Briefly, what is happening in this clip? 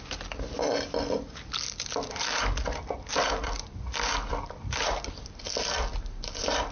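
A few light knocks of glass bowls.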